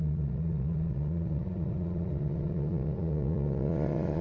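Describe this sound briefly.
2002 Pontiac Firehawk's LS1 V8 exhaust droning steadily, heard from inside the cabin while driving.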